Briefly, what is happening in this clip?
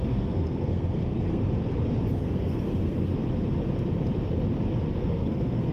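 Steady low roar of a jet airliner's engines and rushing air, heard from inside the passenger cabin as the plane descends to land.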